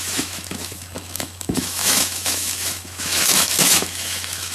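Clear plastic wrap being torn and pulled off a cardboard box, crinkling and crackling, with two loud tearing rips about three and a half seconds in.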